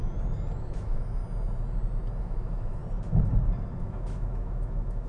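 Steady low rumble of road and engine noise heard inside a moving car's cabin, with a brief louder low thump about three seconds in.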